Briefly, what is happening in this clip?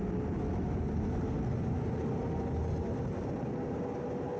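Tram in motion, heard from inside the car: steady rolling noise under an electric traction motor whine that rises slowly in pitch as the tram gathers speed.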